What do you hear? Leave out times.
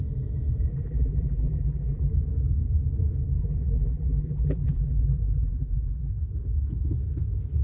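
Steady low rumble of a car's engine and tyres heard from inside the cabin while driving slowly in traffic.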